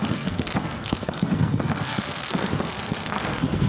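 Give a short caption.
Low-noise small-category (F2/T1) fireworks going off without a break: fountains and small aerial shells launching and bursting, with a dense run of quick pops and crackles.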